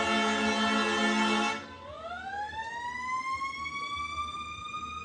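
A fire engine's air horn sounds a steady multi-note chord and cuts off abruptly about two seconds in. A siren then starts winding up, its pitch rising and levelling off.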